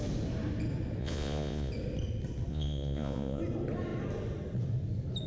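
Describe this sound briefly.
Badminton play in a large, echoing gym: repeated sharp racket strikes on shuttlecocks, short squeaks of sneakers on the hardwood floor, and players' voices in the background.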